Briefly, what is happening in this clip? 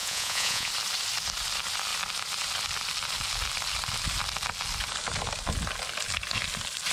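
Mullet fillets frying in hot oil in a pan: a steady, dense sizzle.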